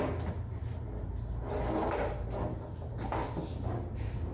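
A few separate knocks and clunks, the loudest near the end, as a corded drill with a long bit and its cord are handled; the drill is not running.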